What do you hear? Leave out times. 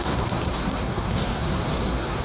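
Red meat and chicken pieces sizzling on a charcoal kettle grill over glowing coals, a steady hiss with many small crackles and pops.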